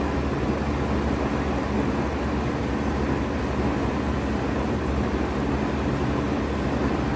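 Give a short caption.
A 2016 Bard 4-ton wall-hung heat pump running steadily in heat mode: an even compressor hum under the noise of the fan moving air, with a faint steady whine.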